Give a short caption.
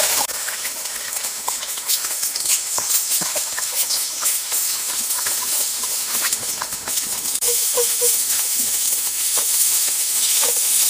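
Eggs sizzling in hot cooking oil in a stainless steel wok, a steady hiss with many small crackles and pops.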